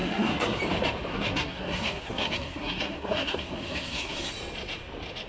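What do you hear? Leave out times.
Freight train of open-top hopper cars rolling past close by, wheels clattering over the rail joints with many sharp clicks.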